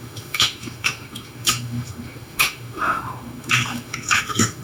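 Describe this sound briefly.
A person chewing a mouthful of pancit canton (stir-fried instant noodles).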